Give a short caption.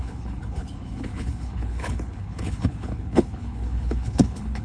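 Handling noise as a fiber-optic light engine unit is pushed into an elastic cargo net against carpeted car trim: rustling and scraping.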